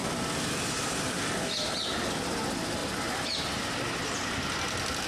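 Street background noise with a steady traffic hum, and a few short bird chirps about two seconds in and again at about three and a half seconds.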